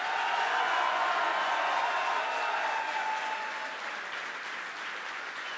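A large indoor crowd applauding, the clapping dying down over the last couple of seconds.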